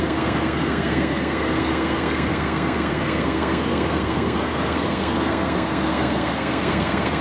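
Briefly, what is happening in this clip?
Rice combine harvester running steadily while it cuts and threshes rice, heard from the operator's seat: a loud, even engine and machinery drone with a constant whine over it.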